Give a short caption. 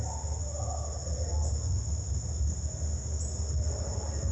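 A steady, high-pitched chorus of insects droning without a break in summer woodland, with a low rumble underneath.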